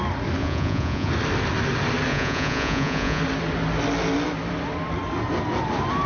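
Monster truck engines running loud in an arena, the engine note shifting up and down as the trucks rev, with a rush of extra noise through the middle.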